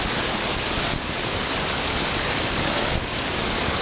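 Steady, loud hiss across the whole range of pitch: the recording's own noise floor, with no words over it.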